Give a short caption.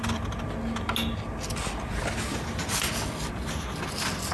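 Three faint clicks as the thermostat knob of an electric crepe maker is turned clockwise, over near silence.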